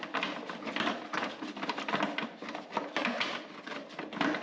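Plastic drive-belt cover of a Husqvarna HU800AWD mower being pushed and snapped back into place: a run of irregular plastic knocks, clicks and rattles.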